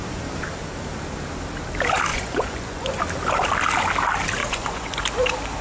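Shallow water splashing and sloshing as a carp is released by hand and swims off, in two short bursts of splashes about two and three and a half seconds in, with a few smaller splashes after.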